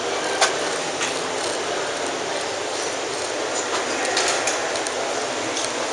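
Steady ambient noise of a large indoor museum hall, an even hiss-like wash with a few faint clicks.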